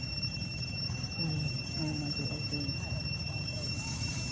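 Steady high-pitched drone of insects: two held tones that run on without a break.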